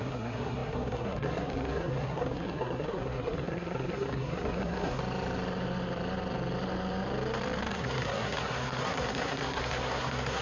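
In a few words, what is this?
race car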